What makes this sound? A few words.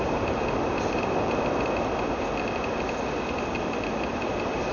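bunting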